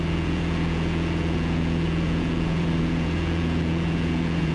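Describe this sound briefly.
Piper PA-30B Twin Comanche's two Lycoming four-cylinder engines and propellers running steadily at climb power, heard from inside the cabin.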